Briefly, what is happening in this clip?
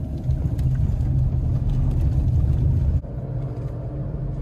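Steady low rumble of road and engine noise heard inside a moving car's cabin.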